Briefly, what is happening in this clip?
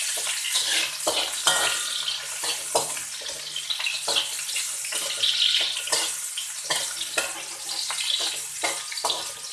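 Garlic cloves and ginger strips sizzling in hot oil in a wok, with a spatula scraping and knocking against the wok as they are stirred.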